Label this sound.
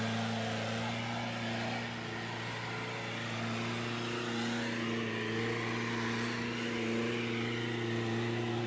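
jeep engine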